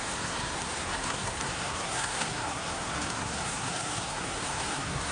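Rain pattering on a moving car, over steady road and wind rumble.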